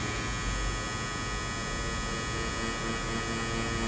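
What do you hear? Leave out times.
DragonHawk Mast Archer wireless rotary tattoo pen running with a three-round liner needle while lining on practice skin, a steady electric hum. A lower hum comes and goes in several stretches.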